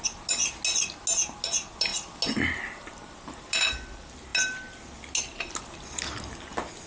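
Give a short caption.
Metal fork clinking and scraping on a plate as the last of the food is gathered up.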